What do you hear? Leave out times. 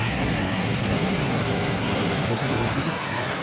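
Waterfall water rushing as a steady noise.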